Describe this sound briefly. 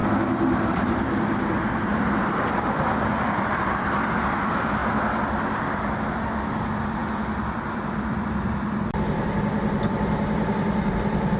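Heavy road traffic noise.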